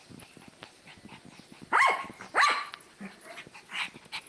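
Shih Tzu barking: two loud barks about half a second apart, around two seconds in.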